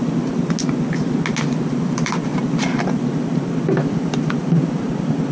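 Plastic fork-oil bottle being handled and its cap worked open with gloved hands: a scattered string of small sharp clicks and taps, the loudest in the first half.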